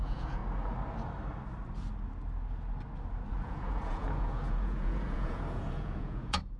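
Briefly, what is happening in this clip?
A vehicle passing on the road rises and fades.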